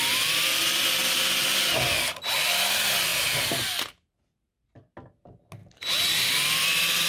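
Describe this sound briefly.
Power drill boring pilot holes through a plastic enclosure's mounting holes.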